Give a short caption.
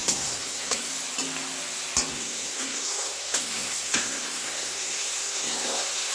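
Small onions and tomatoes sizzling in oil in a pan as they are sautéed and stirred.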